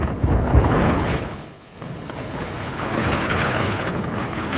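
Wind buffeting the microphone over the rush and splash of water along a moving boat's bow. It drops away briefly about two seconds in, then comes back as a steadier hiss of water.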